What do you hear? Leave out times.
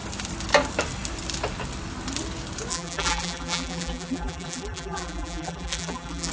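Egg frying in a nonstick pan, a steady sizzle, with a wooden spatula scraping and tapping against the pan now and then.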